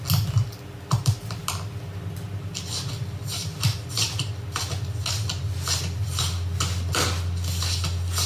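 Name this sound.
clicking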